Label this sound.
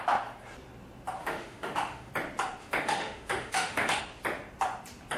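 table tennis ball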